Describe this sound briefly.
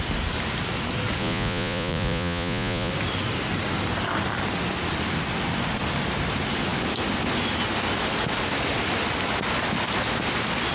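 Heavy rain falling steadily, with many small drop hits on the metal roofs and glass of parked cars.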